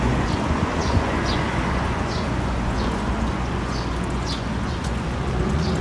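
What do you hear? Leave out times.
Street ambience: small birds chirping in short, repeated calls through the first part.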